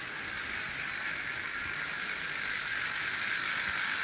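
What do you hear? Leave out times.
Rivarossi H0 scale 'sogliola' model running on the track: a steady high whirring hiss from its small electric motor and wheels on the rails, growing louder as it comes closer.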